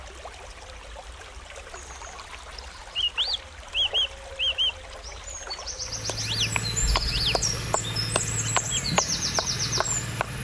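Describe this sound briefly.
Small birds chirping and calling in short high trills.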